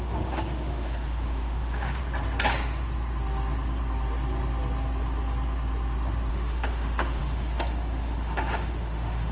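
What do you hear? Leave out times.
Doosan hydraulic excavator's diesel engine running steadily under load while it digs, with scattered sharp knocks and clanks from the working machine.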